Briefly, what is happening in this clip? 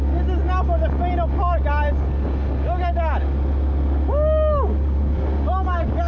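Small outboard motor driving a Polycraft 300 Tuffy plastic boat at speed through choppy water: a steady low drone throughout, with indistinct voices calling out over it.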